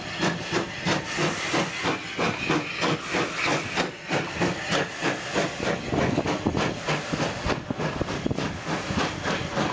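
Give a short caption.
Southern Railway unrebuilt West Country Pacific 34092 City of Wells working a passenger train past under power, its three-cylinder exhaust beating in a rapid, even rhythm over the hiss of steam.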